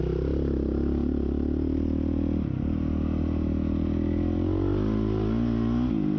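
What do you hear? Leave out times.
Dirt bike engine running hard while the bike is ridden over a rough trail. Its pitch rises and falls with the throttle, with several brief drops in revs that pick back up.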